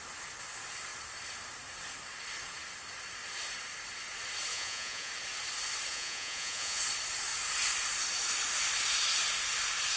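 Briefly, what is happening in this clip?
Gravity-feed airbrush hissing as it sprays white paint in freehand passes over a metal model.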